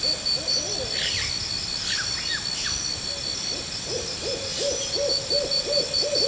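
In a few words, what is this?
animal calls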